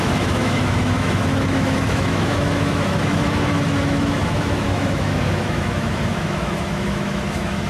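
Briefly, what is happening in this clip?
Scania 730 heavy-haulage tractor unit's V8 diesel running steadily as it pulls away, a low drone that slowly fades as it moves off. Escort vehicles drive past after it, their engines and tyres on the wet road adding to the traffic noise.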